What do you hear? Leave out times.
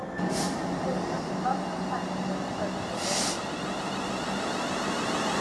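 A diesel freight locomotive approaches and passes through the station.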